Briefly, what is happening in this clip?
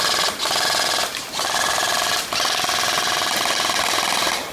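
An airsoft gun firing full-auto.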